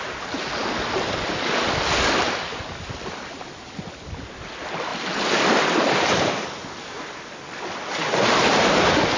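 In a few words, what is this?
waves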